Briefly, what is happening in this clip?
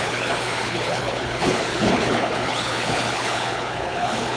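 Brushless electric 1/10-scale RC monster trucks running on a dirt track: a steady whirring hiss of motors and tyres over a constant low hum.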